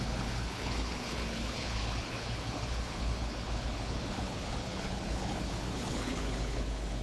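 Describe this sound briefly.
Road traffic running close by.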